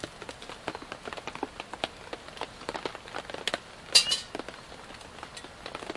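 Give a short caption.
Rain dripping onto a tarpaulin overhead: many scattered, irregular sharp ticks.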